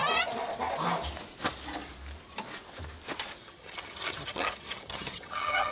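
Chickens clucking: a short bending call at the start and a longer held call near the end. Scattered clicks and knocks come from handling the wooden smokehouse door.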